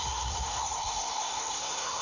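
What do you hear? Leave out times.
Homemade motorized sand sieve running, its round screen shaking sand through onto the pile below, with a steady hum over an uneven low rumble.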